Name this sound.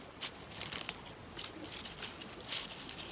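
leaves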